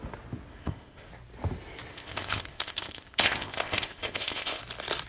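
Crinkling and rustling of plastic being handled, with scattered light clicks. The rustling thickens about one and a half seconds in and is loudest in a burst partway through.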